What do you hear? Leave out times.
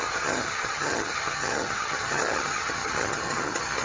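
Vintage minibike's two-stroke engine running, its revs rising and falling again and again as the throttle is worked.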